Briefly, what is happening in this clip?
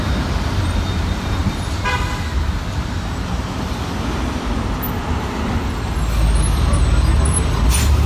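City transit buses driving past and pulling away in street traffic.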